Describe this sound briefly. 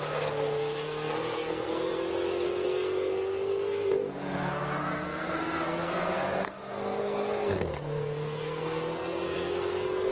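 BMW X5 M prototype's twin-turbo V8 accelerating hard through the gears: the engine note climbs and drops sharply at each upshift, growing louder as the car approaches and fading as it drives away, over several passes.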